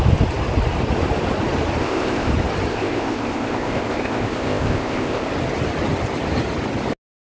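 Wind buffeting the microphone: a strong gust at the start, then a steady rushing hiss that cuts off abruptly near the end.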